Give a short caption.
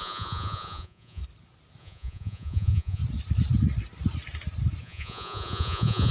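Russell's viper hissing, a defensive warning.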